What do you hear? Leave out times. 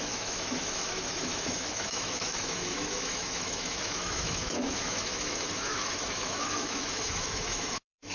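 Vegetables, paneer and noodles sizzling as they are stir-fried in a kadhai, with a steel spatula stirring and scraping and now and then clicking against the pan.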